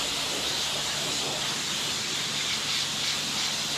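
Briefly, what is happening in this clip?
Pressure washer running: a steady motor hum under the hiss of the high-pressure water jet spraying onto a motorcycle.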